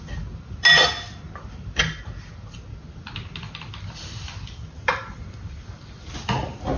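A metal ladle knocking and scraping against a pot while it stirs a thick herb paste. There is one sharp clack about half a second in, then softer scattered clicks and taps.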